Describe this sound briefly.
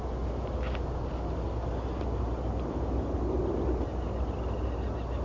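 Outdoor ambience with a steady low hum and scattered light ticks.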